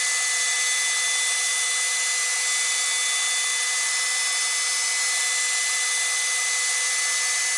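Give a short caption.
CNC router spindle (a handheld router motor) spinning up to a steady high whine while it planes a spoilboard, with a shop vacuum running.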